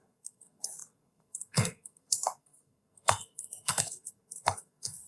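Computer keyboard typing: irregular key clicks, with a few heavier keystrokes among them.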